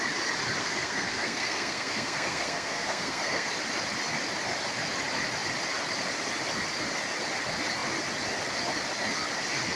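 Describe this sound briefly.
Steady rush of flowing creek water, even and unbroken.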